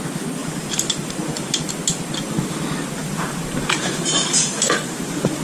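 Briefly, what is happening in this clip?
Scattered light clicks and taps of metal parts being handled while working on a pit bike's carburettor.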